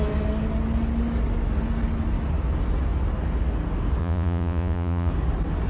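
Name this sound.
car interior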